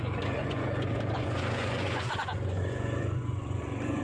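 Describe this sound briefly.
A vehicle engine running steadily while driving over rough pasture.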